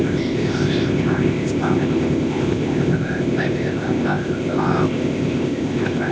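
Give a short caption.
Steady cabin roar of an easyJet Airbus A320-family airliner in descent, engine and airflow noise heard inside the cabin by the window, with faint passenger chatter beneath it.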